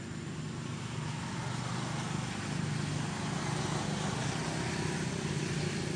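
Low, steady engine hum of a motor vehicle, growing louder over the first few seconds and then holding.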